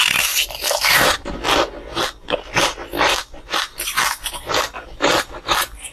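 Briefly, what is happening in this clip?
Close-miked crunching and chewing of frozen ice pops: many irregular sharp bites and chews through hard ice.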